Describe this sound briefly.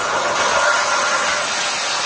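CNC plasma cutter cutting a sign out of steel sheet.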